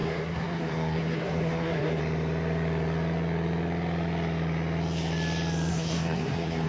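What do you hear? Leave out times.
Sonalika 750 tractor's diesel engine running steadily at a hard, even pitch under heavy load while hauling two harrows in tandem.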